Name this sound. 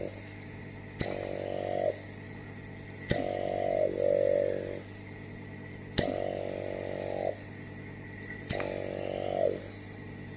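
vacuum pump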